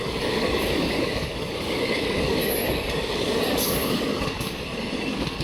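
ICF Utkrisht passenger coaches of an express train rolling past at speed: a loud, dense rumble of steel wheels on rail. It falls off sharply near the end.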